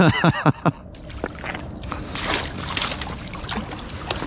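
A man's excited, laughing whoop in the first second, then a run of short, irregular splashes and knocks in shallow water as a freshly landed lake trout is handled at the shore.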